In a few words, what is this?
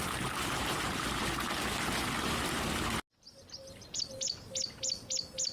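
bird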